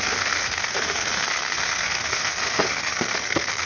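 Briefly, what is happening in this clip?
Ground fountain firework spraying sparks with a steady, loud hiss and crackle.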